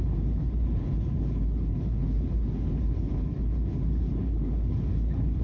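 Steady cabin roar of an easyJet Airbus A320-family jet in flight after takeoff: engine and airflow noise, heavy in the low end, with a faint steady whine above it.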